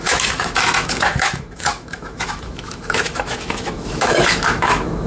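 Plastic blister pack of a hollow-body frog lure being pulled open and handled: a run of sharp plastic crackles and clicks, with a denser burst of crinkling about four seconds in and a dull knock just before the end.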